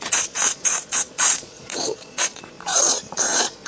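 Two kittens scuffling in a play-fight on a hard floor: an irregular run of short, scratchy scrapes and taps from their paws and claws, several a second, with a fuller scuffle about three seconds in.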